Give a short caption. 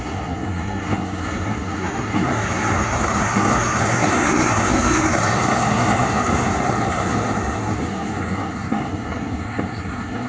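WM-15A track maintenance trolley's diesel engine running as it drives past towing a ballast hopper wagon.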